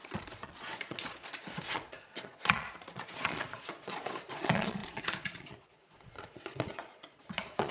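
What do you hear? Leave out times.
Household items being handled and unpacked from a package: irregular knocks, clacks and rustling.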